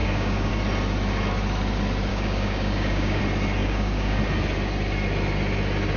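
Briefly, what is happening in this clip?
Kubota compact tractor's diesel engine running at a steady pace as the tractor drives, heard from the operator's seat.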